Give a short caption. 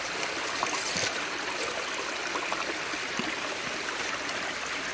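Shallow creek trickling steadily over rocks.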